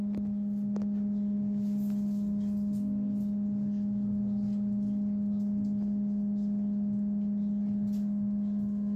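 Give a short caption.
Dnipro-T203 trolleybus heard from inside the passenger cabin: a loud, steady electrical hum with a strong low tone and overtones while it stands.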